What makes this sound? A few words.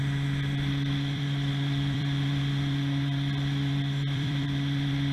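model airplane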